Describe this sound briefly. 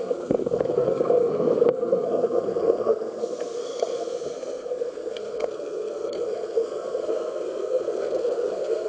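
Muffled underwater sound through a camera's housing.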